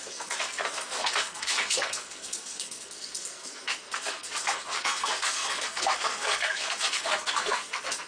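Dishes clattering and water splashing in a sink: a rapid, irregular run of short clinks, knocks and splashes.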